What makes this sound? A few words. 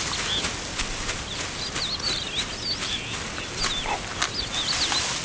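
bird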